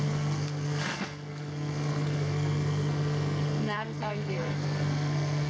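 Caterpillar 330D L excavator's diesel engine running at a steady, loud drone. A short rush of noise comes about a second in, and a brief wavering higher-pitched sound near the end.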